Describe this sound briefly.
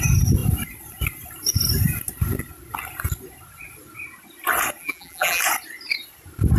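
A hooked pacu splashing and thrashing at the water's surface close to the bank.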